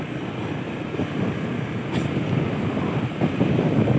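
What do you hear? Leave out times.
Motorcycle engine and road noise as the bike moves off along a dirt track, growing louder as it gathers speed.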